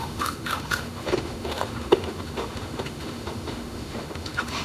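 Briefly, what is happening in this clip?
Takis rolled tortilla chips crunched and chewed close to the microphone by two people eating, in irregular sharp crunches.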